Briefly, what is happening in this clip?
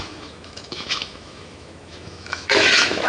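A steel spoon stirring chicken soup in an aluminium pot, scraping and rubbing against the pot in two short bursts.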